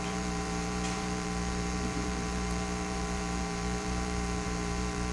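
Steady electrical mains hum and buzz, a stack of many unchanging tones, with a faint tick about a second in.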